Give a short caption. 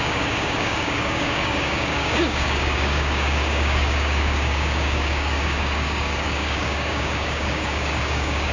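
Loud, steady machinery noise in a ship's engine room: a constant low hum under an even roar of running equipment.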